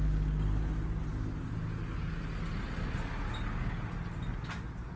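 Heavy road vehicle's engine rumbling as it passes close, fading away over the first two or three seconds, with the steady noise of city street traffic and a short click near the end.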